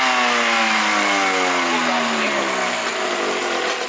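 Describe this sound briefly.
Yamaha 540 air-cooled two-stroke snowmobile engine in a homemade go-kart, revved repeatedly so its pitch climbs and falls again and again.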